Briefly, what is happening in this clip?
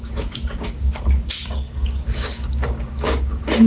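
Close-miked mouth sounds of eating: crisp crunching and wet clicks of chewing raw vegetables, many in quick succession.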